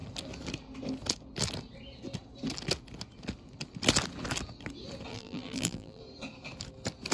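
Wooden toy subway cars rolled by hand along wooden toy track: an irregular run of clicks and clacks from the wheels and track, with a sharper knock about three and a half seconds in as two cars' couplers meet.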